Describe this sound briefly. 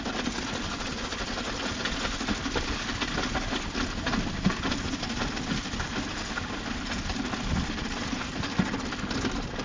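A drum kit and an electric guitar being dragged over wet asphalt, picked up through the guitar's line output and a drum overhead mic: a harsh, steady scraping rattle over a low drone.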